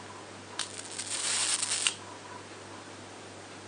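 Electric arc candle lighter switched on, its arc crackling for over a second, with a sharp click near the end.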